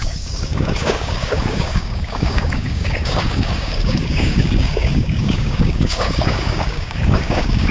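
Splashing and sloshing of legs wading through shallow water, with a few sharp splashes as a bamboo polo fish trap is plunged into the water. Wind rumbles on the microphone underneath.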